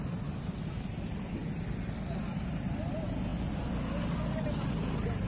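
Motor scooters running on a flooded road: a steady low engine rumble with faint voices in the background.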